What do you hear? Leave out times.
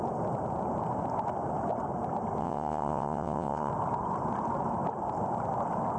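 Muffled rush of river water picked up by a camera held underwater, a steady dense noise with a few knocks and gurgles from handling.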